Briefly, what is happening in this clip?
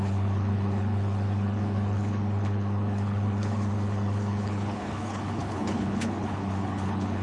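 Hyundai Genesis Coupe 2.0's turbocharged four-cylinder engine running steadily under way.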